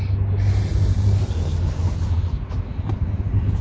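A steady low outdoor rumble, with a soft breathy hiss during the first couple of seconds.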